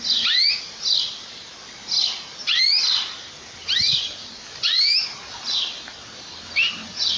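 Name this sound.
canary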